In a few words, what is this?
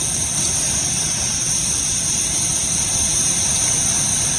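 camping stove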